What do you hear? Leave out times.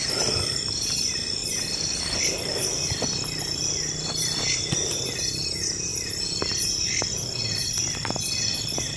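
Night insect chorus of crickets and similar insects.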